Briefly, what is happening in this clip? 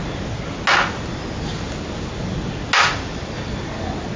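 Plastic snap clips of an AZOM Exigo v4 laptop's bottom cover popping loose one after another as the cover is pried off by hand.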